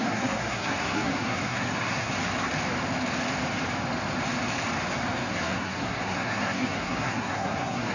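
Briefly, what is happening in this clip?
JCB 3DX backhoe loader's diesel engine running steadily under load while the backhoe arm digs and dumps topsoil.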